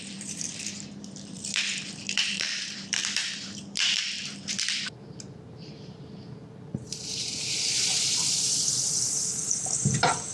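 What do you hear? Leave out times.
Running and spraying water in hissing spells, with irregular knocks, clatters and scrapes of handling, over a faint steady machine hum.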